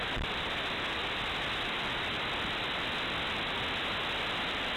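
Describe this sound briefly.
Loud, steady hiss of static from a dashcam's audio track.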